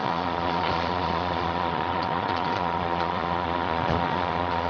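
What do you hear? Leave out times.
Caterpillar D9R bulldozer's diesel engine (a Cat 3408E V8) running steadily with a steady high whine.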